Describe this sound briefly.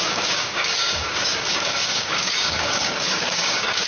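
Heidelberg printing press running with a rhythmic mechanical clatter.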